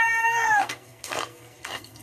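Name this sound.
rooster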